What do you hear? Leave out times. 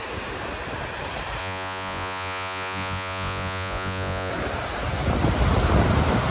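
Small waves washing onto a sandy shore, with wind buffeting the microphone.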